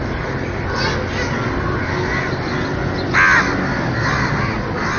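A crow cawing repeatedly in short calls, one caw much louder than the rest about three and a half seconds in, over steady low background noise.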